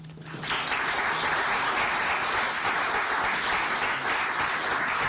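Audience applauding, starting about half a second in and keeping up steadily.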